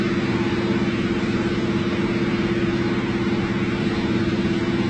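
A steady mechanical hum: a constant low tone over even noise, with no knock or impact.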